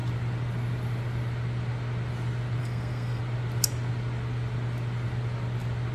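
Steady low machine hum with a light hiss, and a single faint click about three and a half seconds in.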